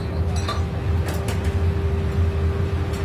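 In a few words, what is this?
power hammer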